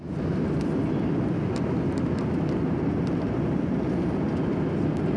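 Steady cabin noise of a jet airliner in flight: engine and rushing-air rumble, heaviest in the low range, cutting in suddenly just after the start and holding level.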